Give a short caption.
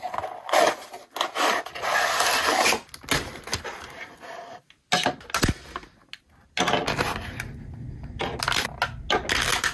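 Toy packaging being handled and opened by hand: stretches of rustling and tearing, broken by a few sharp clicks and taps.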